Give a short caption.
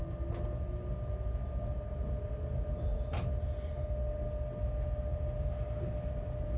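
Shunting locomotive running along the track, heard from inside its cab.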